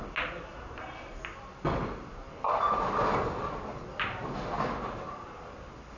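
Pool shot: a cue striking the cue ball, then a run of sharp clicks and duller knocks over the next few seconds as the balls collide, hit the cushions and drop.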